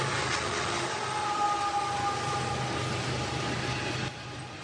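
Mid-train distributed-power diesel locomotive on a loaded covered hopper freight train passing close by: a steady low engine hum over the rumble of wheels on rail, with a thin high-pitched steady tone rising above it for about a second and a half midway. The sound drops off abruptly about four seconds in.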